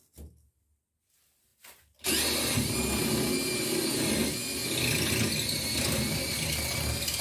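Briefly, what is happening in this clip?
Cordless hammer drill boring a 14 mm hole through glazed ceramic wall tile, run in plain drilling mode without hammer action to start the hole cleanly.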